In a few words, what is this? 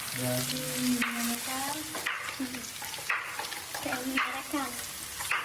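stir-frying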